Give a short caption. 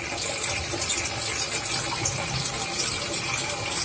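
Aquarium water trickling and fizzing steadily, with a faint high steady whine running under it.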